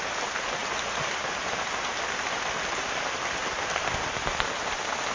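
Fairly heavy rain falling steadily on the leaves of the trees, with a few single drops ticking close by.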